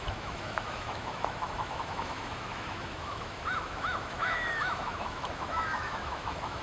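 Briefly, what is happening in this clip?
Common eiders, hens with ducklings, calling faintly: short repeated calls that come in small bunches.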